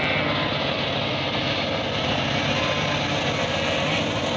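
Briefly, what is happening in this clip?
Engine-driven homemade circular sawbench running steadily.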